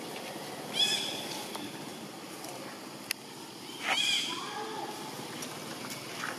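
Two short, high-pitched animal calls about three seconds apart, the second falling in pitch, over a steady low background hum, with a single sharp click between them.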